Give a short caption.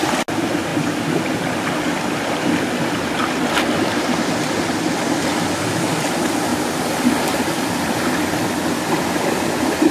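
Rocky stream running, with water pouring over boulders in a small cascade: a steady rush with no break.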